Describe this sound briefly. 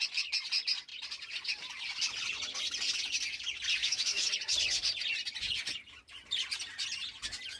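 A flock of budgerigars chattering and warbling in a dense, unbroken stream of chirps and squawks.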